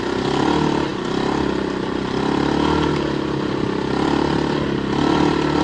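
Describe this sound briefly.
Quad bike engine running and revving.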